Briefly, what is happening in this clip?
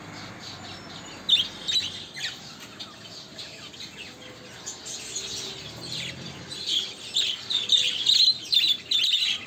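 A flock of caged budgerigars chirping and chattering.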